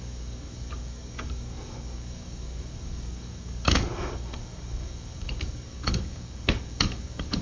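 Metal wrench clicking and clinking on the bolt heads of a sliding-vane pump's head as the head bolts are tightened. A few light ticks come first, then a louder clink about four seconds in, then a run of sharp clicks near the end.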